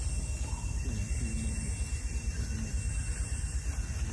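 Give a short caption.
Outdoor ambience.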